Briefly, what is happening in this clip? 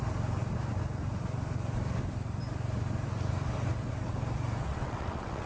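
Steady low hum of small engines as motorbikes ride on and off a small river ferry, with a few short knocks and faint voices in the background.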